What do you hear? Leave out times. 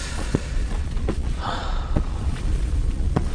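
A man sighing, with a few breathy exhalations and scattered soft clicks over a steady low hum.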